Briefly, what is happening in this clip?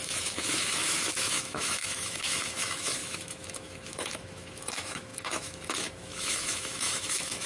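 Clear plastic wrap and bubble wrap being cut with a box cutter and pulled off a taped cardboard box, crinkling and tearing with many sharp, irregular crackles.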